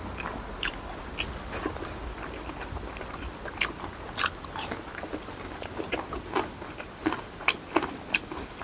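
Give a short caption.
Two people chewing pork and rice.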